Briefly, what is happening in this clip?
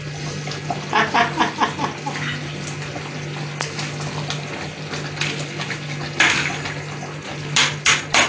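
Metal ladle clinking and tapping against a metal stew pot and a plastic colander as chopped leaves are knocked and stirred into the stew. The taps come in quick runs and scattered single knocks.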